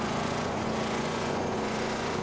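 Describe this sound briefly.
Off-road trial truck's diesel engine working under load, its engine speed dropping away and climbing again several times.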